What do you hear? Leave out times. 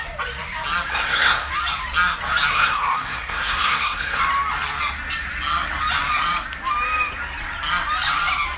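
Flock of white domestic geese honking over and over as they walk, many short calls overlapping, with other poultry calling among them.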